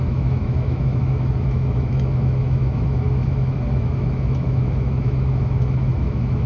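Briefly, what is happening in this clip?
An ATR 72-600's turboprop engine and propeller heard from inside the cabin, running at a steady speed. It makes a constant low propeller drone over engine and airflow noise.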